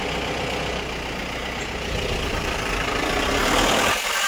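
Steady engine and road rumble heard inside the cabin of a running passenger vehicle. About four seconds in, the low rumble cuts out abruptly.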